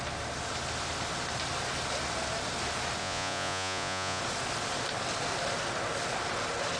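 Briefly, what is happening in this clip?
A fire engine's motor and pump running steadily with a faint whine, mixed with the steady rushing of hose streams and a fully involved house fire, and a few sharp cracks from the burning structure.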